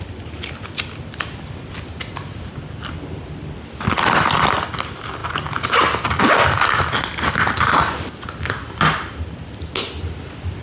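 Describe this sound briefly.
Green slime handled by hand: pulled from a plastic mould and squeezed, giving sticky tearing and crackling with scattered small clicks.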